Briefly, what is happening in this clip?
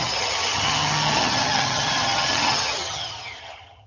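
Cordless drill spinning a Norton fast-stripping abrasive disc against the edge of a painted pine door, a steady high whine as it strips paint.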